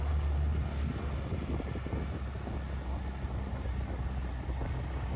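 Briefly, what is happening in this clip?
Tractor diesel engine running steadily under load, pulling a disc harrow through dry, cloddy soil, with the harrow's discs scraping and scattered clicks and knocks of clods and stones.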